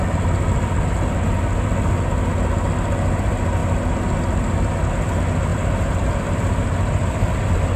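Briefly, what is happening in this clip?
Bizon Z056 combine harvester's SW-400 diesel engine running steadily.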